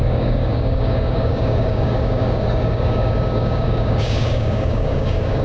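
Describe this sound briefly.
Volvo B9TL double-decker bus's diesel engine working hard at road speed, heard from inside the passenger cabin as a loud, steady low drone.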